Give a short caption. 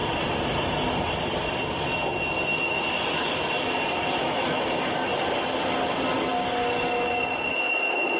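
Transperth B-series electric train approaching through the tunnel into an underground platform.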